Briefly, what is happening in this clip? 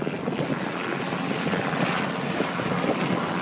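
Light helicopter hovering low, its rotor and engine making a steady drone, with wind buffeting the microphone.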